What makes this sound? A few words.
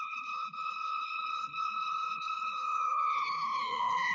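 siren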